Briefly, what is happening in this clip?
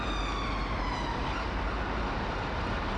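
Emergency vehicle siren on a slow wail.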